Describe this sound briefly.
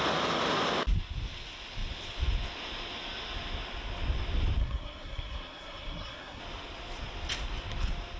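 Montreal Metro rubber-tyred subway train running, heard from inside the car.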